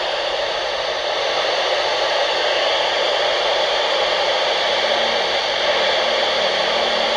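Handheld amateur radio transceiver tuned to the 29.6 MHz FM channel, its speaker giving a steady, fairly loud hiss of FM static with no station coming through.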